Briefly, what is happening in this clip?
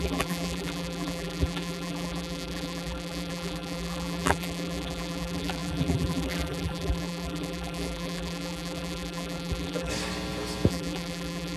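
Steady electrical hum made of several tones, with faint scattered rustles and knocks.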